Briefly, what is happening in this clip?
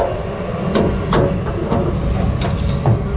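Truck engine rumbling steadily, with about eight sharp clicks and knocks scattered over it.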